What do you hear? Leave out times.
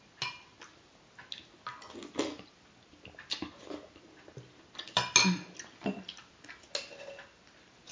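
Spoon and chopsticks clinking and scraping against plates and bowls while eating, in irregular short taps with a few louder clusters.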